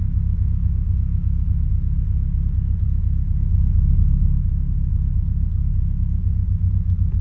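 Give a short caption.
Car engine started with the ignition key: a couple of faint clicks.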